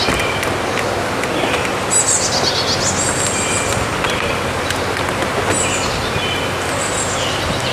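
Songbirds singing in the surrounding woods over a steady low hum of honeybees around the open hive, with a few light clicks as wooden hive frames are worked loose and lifted.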